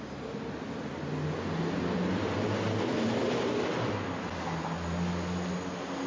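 Hydraulic pump of a radio-controlled Liebherr 944 model excavator whirring, its hum shifting in pitch as the boom and arm move, with a broad scraping swell about two and a half to three and a half seconds in as the bucket digs through the soil.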